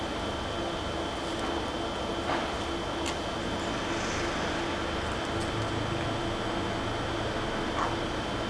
Soundscapes > Urban
250811 05h30 Albi Madeleine Gare - Train (NT5-o)
Subject : Date YMD : 2025 August 11 Early morning : Location : Albi 81000 Tarn Occitanie France. NT5 with a omni capsule (NT5-o). Weather : 24°c ish 60% humidity clear sky, little to no wind (said 10km/h, most locations I was was shielded) Processing : Trimmed and normalised in Audacity.
FR-AV2, NT5o, Occitanie, Tarn, 2025, August, Omni, Tascam, Early-morning, Albi, 81000, France, Mono, Rode, Albi-Madeleine, Single-mic-mono, City, NT5-o, train, Night